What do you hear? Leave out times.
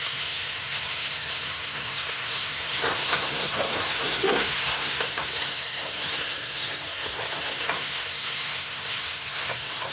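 Beef and thick-cut Japanese long onions (negi) sizzling steadily as they stir-fry in a nonstick frying pan, turned with a spatula and chopsticks, with now and then a light scrape of the utensils against the pan.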